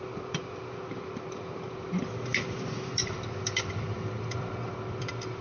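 A few faint, sharp clicks and taps of a plastic wing being handled and pressed onto a model sprint car's roll cage, the loudest about the middle, over a low steady hum.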